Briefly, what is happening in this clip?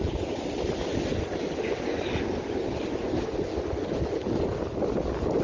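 Strong wind buffeting the microphone over the wash of rough surf breaking on the shore.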